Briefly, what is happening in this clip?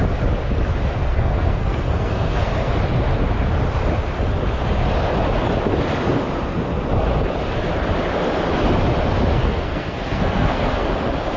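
Wind buffeting the microphone over waves washing against the jetty, a loud, steady rushing noise with no distinct events.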